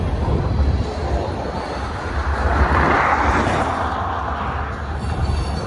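Covered hopper cars of a freight train rolling past: a steady rumble of steel wheels on the rails, swelling to a louder hiss about two and a half seconds in.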